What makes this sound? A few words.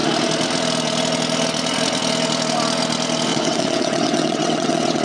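boat engine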